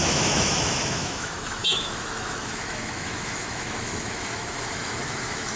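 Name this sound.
floodwater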